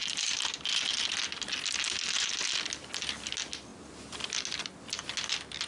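Small glass nail polish bottles clinking and rattling as a hand rummages through a bowl of them. The clatter comes in quick clusters with short pauses.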